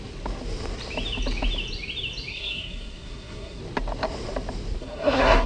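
A songbird calling: a quick run of short, falling high chirps starting about a second in and lasting about two seconds. Later come a few light ticks and a brief, louder rustle near the end.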